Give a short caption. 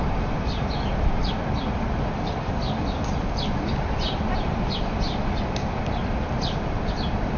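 Birds calling over a steady low rumble.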